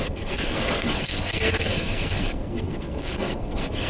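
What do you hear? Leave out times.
Shell being peeled by hand off a hard-boiled egg: irregular small crackles, clicks and rubbing as pieces of shell break away.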